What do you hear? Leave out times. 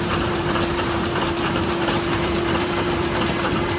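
Smyth Freccia 150 L book-sewing machine running: a steady, fast mechanical clatter over a constant hum.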